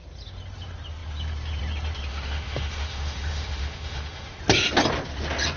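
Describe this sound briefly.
A low steady rumble.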